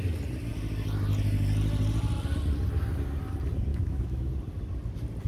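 Engine of a small open vehicle running steadily while under way, with a short rise and fall in pitch just after the start.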